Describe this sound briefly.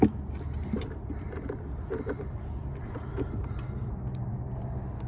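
Metal clicks and snaps of Knipex diagonal cutters gripping and squeezing a small metal crimp clamp on a rubber intake-hose fitting, trying to cut it off.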